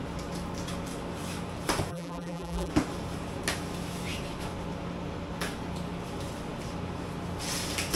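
Cardboard parcel boxes being handled and opened: a scatter of short knocks, taps and cardboard rustles, the sharpest about one and a half and two and a half seconds in, over a steady low hum.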